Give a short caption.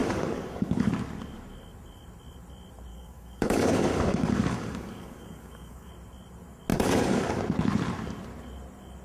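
Brothers Solar Style 12-shot 500 g firework cake firing single shots.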